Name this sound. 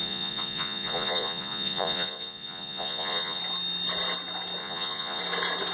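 pouring beans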